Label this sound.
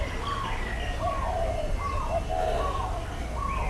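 bird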